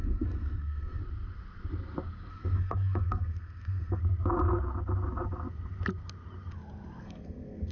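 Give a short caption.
Loud low rumbling and knocking of a handheld camera being moved about close to the microphone, with scattered sharp clicks and scrapes.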